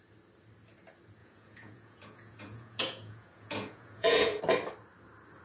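A metal ladle clinking against a stainless-steel pot and a china plate as soup is ladled out: about five sharp clinks, irregularly spaced, starting about two and a half seconds in, the loudest about four seconds in.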